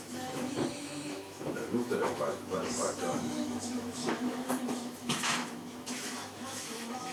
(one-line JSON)
{"title": "die schänke - die schänke, essen-frohnhausen", "date": "2010-05-10 23:20:00", "description": "die schänke, essen-frohnhausen", "latitude": "51.45", "longitude": "6.97", "altitude": "97", "timezone": "Europe/Berlin"}